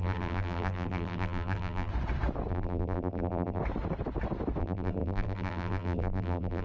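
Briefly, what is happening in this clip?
An engine running steadily at idle, with a fast, even putter.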